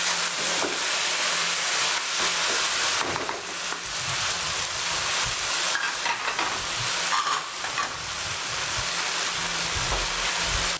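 Chicken jalfrezi with onions, capsicum and tomatoes sizzling steadily over high heat in a non-stick wok, with a wooden spatula stirring and scraping through it in short clicks.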